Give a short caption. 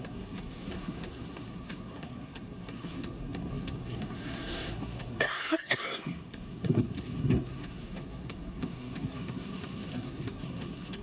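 Vehicles driving through floodwater on a highway: a steady hiss of tyres and spray.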